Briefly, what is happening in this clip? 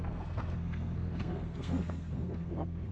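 Yamaha jet ski engine running with a steady low hum, with water splashing against the hull and wind buffeting the microphone.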